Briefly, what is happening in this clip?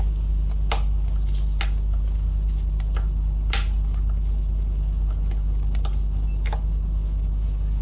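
A small precision screwdriver and metal repair tools clicking and tapping now and then as two tiny screws are taken out of an iPad, over a steady low hum.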